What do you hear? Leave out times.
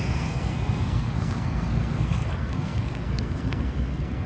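Steady road traffic from the nearby streets and overpass, a continuous low rumble of passing cars.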